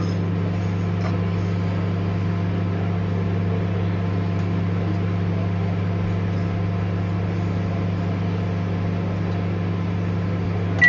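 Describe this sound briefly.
Countertop microwave oven running with a steady hum.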